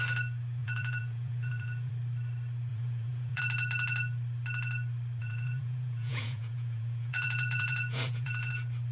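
Alarm going off as the 10-minute timer runs out: a ringing chime followed by a string of short beeps, the pattern repeating three times, over a steady low hum.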